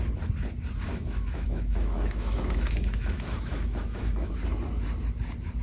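Massage strokes on a patient's back: irregular soft rubbing and scraping of hands on skin and clothing, with small clicks.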